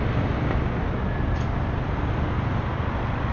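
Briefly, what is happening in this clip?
Car driving through city traffic: steady engine and road rumble.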